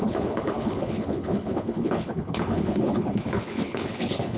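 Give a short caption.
Wax crayons scratching and rubbing on sheets of paper laid on a table, with several hands coloring vigorously at once. A few short sharp taps stand out.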